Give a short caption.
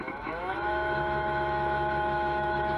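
Freeze-dryer vacuum pump starting up.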